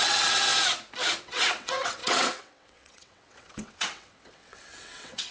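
Makita cordless drill driving screws into a Kirby vacuum's plastic base: the motor whines for about a second, then runs in several shorter bursts as the screw is snugged down. Two sharp clicks follow a little later.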